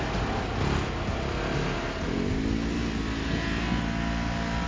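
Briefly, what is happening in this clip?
Side-by-side UTV engines running as the vehicles pull away and climb a trail, the engine note rising and falling with the throttle.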